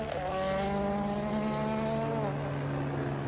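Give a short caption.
Rally car engine at full throttle.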